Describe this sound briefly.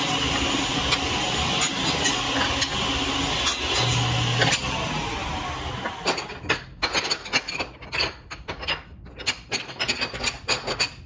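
Table saw running steadily while round wooden dowels are crosscut into short lengths on a crosscut sled, each cut a brief sharp burst over the motor's hum.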